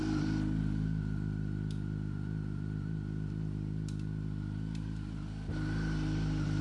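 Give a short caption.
2004 Yamaha R1's 998 cc inline-four idling steadily through Micron exhausts, running cold just after a start following a month of sitting.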